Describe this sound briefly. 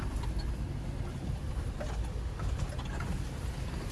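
Steady low rumble of engine and road noise inside an SUV's cabin while driving.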